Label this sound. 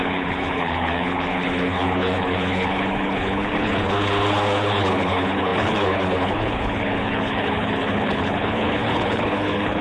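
multirotor drone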